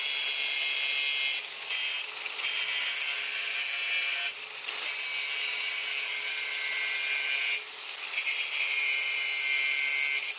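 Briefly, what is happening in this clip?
Suhner angle grinder with a thin cut-off wheel cutting through the gates of a freshly cast iron plow: a steady high whine with several brief dips.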